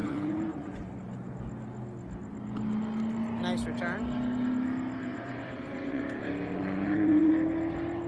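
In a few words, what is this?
vehicle engine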